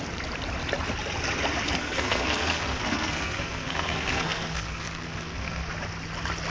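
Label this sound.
waves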